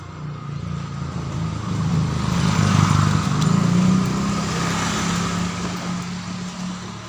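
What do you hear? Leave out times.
A motor vehicle going past.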